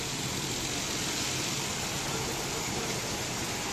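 Automatic car wash running: a steady rushing noise over a constant low machine hum.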